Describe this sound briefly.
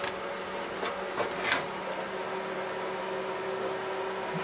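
Paintbrush work on a car's bare sheet-metal quarter panel: faint brushing, with a few light taps and knocks from the brush and jar.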